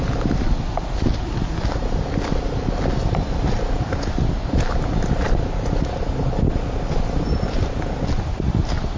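Loose gravel crunching under the tyres of a Nissan Bluebird Sylphy sedan rolling slowly, with many irregular sharp clicks of stones popping.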